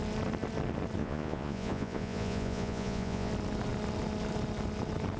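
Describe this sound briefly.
DJI Phantom 2 quadcopter's electric motors and propellers humming steadily, heard from the camera mounted on the drone, with wind buffeting the microphone.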